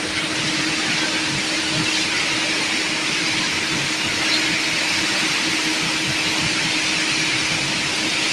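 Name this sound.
background noise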